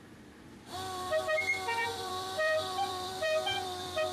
gotha, kjz big palais, besuch vom eismann im big palais - besuch vom eismann
der eismann kommt zum big palais. stimmen, eismann, eismannbimmel, kunden.